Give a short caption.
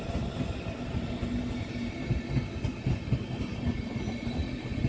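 A train passing, its wheels clicking over rail joints.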